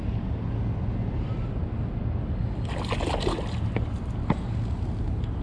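A hooked fish thrashing and splashing at the water's surface about two and a half seconds in, followed by a few smaller single splashes, over a steady low rumble.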